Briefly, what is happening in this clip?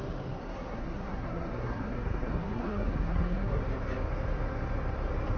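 Car driving along a country road, heard from inside the cabin: a steady low engine and tyre rumble.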